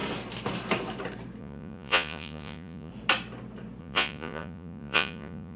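Pie Face game's hand crank being turned: five sharp plastic clicks about a second apart, one for each turn of a spun five.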